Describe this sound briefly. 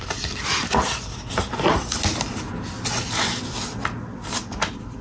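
Packaging being handled and opened by hand: stretches of rustling and scraping with several sharp knocks and clicks.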